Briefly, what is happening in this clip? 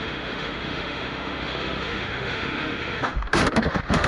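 Motorcycle engine and wind noise from a helmet camera as the bike rides past traffic, growing louder.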